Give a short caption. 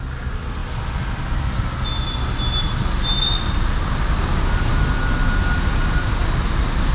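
Steady noise of road traffic on a wide city avenue as an Alstom Citadis 302 tram approaches the stop.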